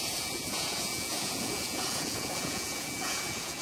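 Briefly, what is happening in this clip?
Steam-hauled heritage passenger train moving past: a steady rumbling rush of the carriages rolling along the track as the steam locomotive draws level.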